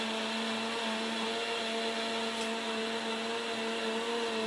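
Countertop jug blender running at one steady speed, its motor giving a constant loud whine as it blends a milkshake of fruit, ice cream, almond milk and ice cubes.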